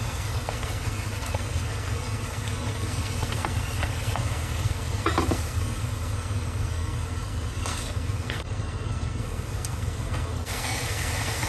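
Puri deep-frying in hot oil in a small pan: a steady sizzle, with a spatula and wooden spoon pressing and turning the dough, over a low steady hum. One brief clink of a utensil about five and a half seconds in.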